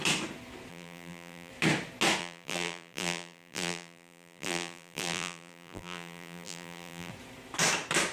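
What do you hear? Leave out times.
A baby banging on a hardwood floor.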